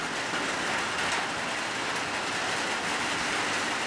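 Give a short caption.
Hard rain falling steadily: a dense, even hiss, with now and then a sharper click of a drop striking close by.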